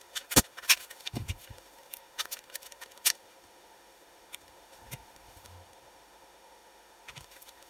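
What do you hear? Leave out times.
Rubber bands being stretched and snapped around a smartphone to clamp its newly fitted display, heard as scattered short snaps and clicks of handling over a faint steady hum.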